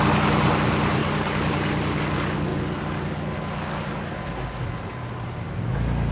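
A 1991 Toyota 4Runner driving through a wet parking lot, its tyres hissing on the wet pavement and puddles over the steady engine. It is loudest at first and fades as the truck pulls away, then grows a little louder again near the end.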